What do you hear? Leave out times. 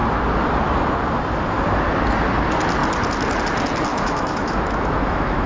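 Road traffic passing on a multi-lane road: a continuous rush of tyre and engine noise that swells and fades as vehicles go by.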